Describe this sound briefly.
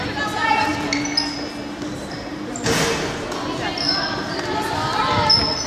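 Basketball dribbling and bouncing on a hardwood gym floor during play, with voices of players and spectators calling and chattering throughout. It all echoes in the large gymnasium.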